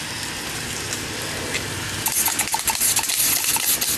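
Rapid volley of BB cannon fire between radio-controlled model warships: a clattering string of sharp clicks and pops, starting a little over one and a half seconds in and lasting about two seconds.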